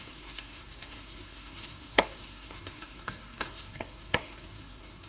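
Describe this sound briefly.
Spoonfuls of minced veal and cheese patty mixture sizzling as they fry in hot vegetable oil in a frying pan.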